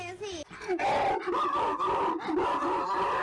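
A human voice wails wordlessly, its pitch sliding up and down, then about half a second in breaks into a much louder, harsh, distorted yell.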